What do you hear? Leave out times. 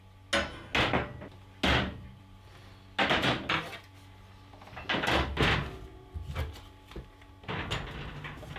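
Metal wire pegboard hooks clicking and rattling as they are pushed into the holes of a pegboard and tools are hung on them: many irregular sharp clicks and knocks.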